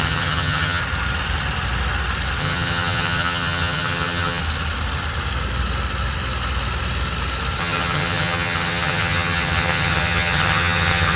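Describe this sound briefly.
Diesel engine of a Mitsubishi BD2G bulldozer running steadily as it works.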